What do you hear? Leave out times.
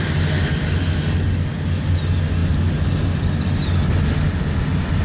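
Vintage farm tractor engines running steadily as the tractors drive past one after another, a continuous low hum.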